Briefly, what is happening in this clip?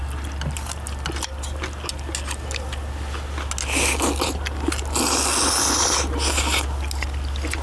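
People eating seafood ramen.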